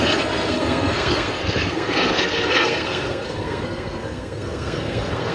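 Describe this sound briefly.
Airbus A350-941's Rolls-Royce Trent XWB jet engines on final approach.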